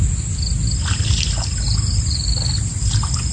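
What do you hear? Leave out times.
Feet and hands squelching and splashing in shallow mud and water, in scattered short strokes, over insects chirping in short repeated calls and a steady low hum.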